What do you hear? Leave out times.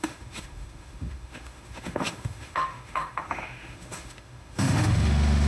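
Scattered light knocks and scrapes of broken asphalt being handled.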